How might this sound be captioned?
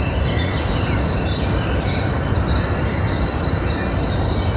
Soundscapes > Nature
The 'Dawn Chorus' can be heard on May 11, 2025, in Germany, Bavaria, Munich, Trudering early in the morning from 5:30 AM. Recorded in the urban area, mainly many different birds can be heard. The city with its S-Bahn trains, a bit of traffic, and very faintly, a cat can be heard. However, all of this is rather in the background.